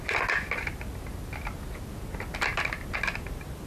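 Light plastic clicking and rattling from a small plastic part being handled and fitted, in two quick clusters: one about a third of a second in, another around two and a half to three seconds in.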